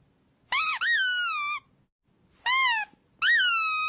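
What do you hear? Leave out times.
Great Dane puppy whining in a run of short, high cries that rise and fall, ending in a long, steady whine.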